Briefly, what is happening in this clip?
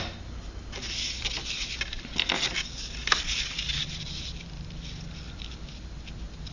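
Sheets of patterned paper and card stock being handled and slid across a table, rustling.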